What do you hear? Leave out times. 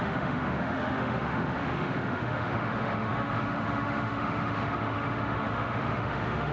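Komatsu bulldozer's diesel engine running steadily while the machine works, heard from the operator's seat.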